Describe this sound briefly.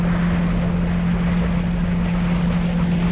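Honda CB300F's single-cylinder engine running at a steady cruise, its pitch holding even, with wind noise rushing over the microphone.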